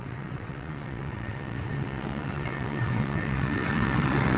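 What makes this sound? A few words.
engine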